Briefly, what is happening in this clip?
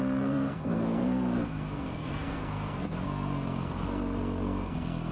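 Trail motorcycle engine under way, revving up and falling back again and again, with brief breaks in the sound as the rider shifts gears.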